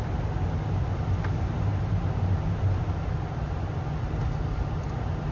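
Steady low rumble of a car's tyres on the road and its engine, heard from inside the cabin while driving at an even speed.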